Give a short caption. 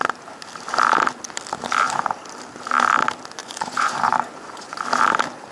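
Double-bladed sea kayak paddle strokes in choppy sea water, each blade dipping and pulling through on alternating sides.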